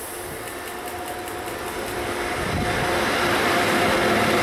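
Class 386 Traxx electric locomotive hauling a container train, approaching and passing close by. It grows steadily louder with a steady hum from its equipment, and is loudest from about two and a half seconds in as the locomotive and the first container wagons roll past on the rails.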